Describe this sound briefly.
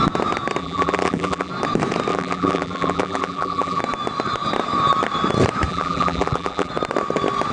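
Fireworks going off in a dense, continuous barrage of crackles and pops that starts abruptly.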